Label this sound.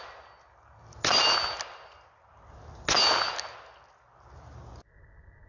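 revolver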